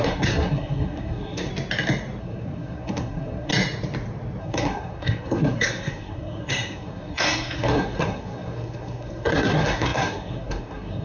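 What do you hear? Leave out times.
Pressure cooker lid being fitted and closed, with scattered metal clinks and knocks as it is set and the whistle weight is placed on the vent.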